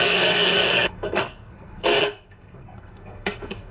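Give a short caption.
Electric citrus juicer motor whirring as a lime half is pressed onto its spinning reamer.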